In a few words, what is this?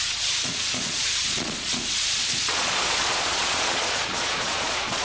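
firecrackers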